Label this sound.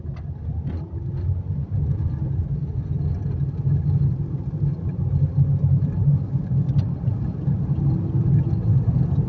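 car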